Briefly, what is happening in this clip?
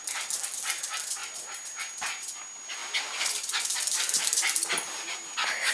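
Freshly bathed Cairn terrier scrambling about: a rapid, thickening run of scuffs, clicks and rubbing noises that grows louder.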